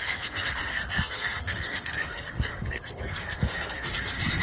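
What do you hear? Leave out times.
A large flock of gulls calling, many overlapping cries in a continuous din that swells as the flock lifts and circles over the flooded field. A few low thumps hit the microphone.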